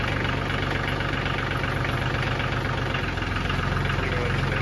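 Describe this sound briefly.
Kioti DS3510 tractor's three-cylinder diesel engine idling steadily, its note shifting a few times as the front loader's hydraulics are worked with the joystick.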